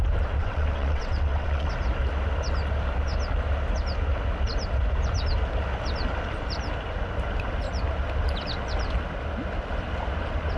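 River water rushing steadily over a rocky bed, with a low rumble of wind on the microphone. A small bird gives short, high, downward chirps, many in quick pairs, from about a second in until about nine and a half seconds in.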